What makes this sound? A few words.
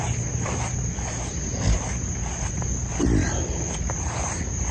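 footsteps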